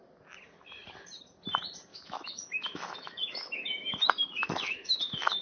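A songbird singing a loud, fast run of varied high notes and trills, starting about half a second in.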